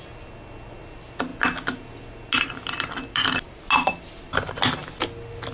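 A quick run of sharp clicks and clatters, about a dozen in all, as vegetable pieces and plastic parts knock against a glass food-chopper bowl. The chopper's motor is not yet running.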